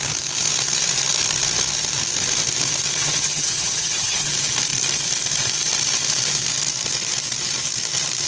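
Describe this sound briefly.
Stick (SMAW) welding arc crackling and hissing steadily as a bead is run on a steel floor plate.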